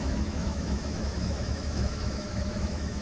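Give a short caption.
Electric box fan and the demonstration generator rig running under load: a steady low hum with a broad whir over it.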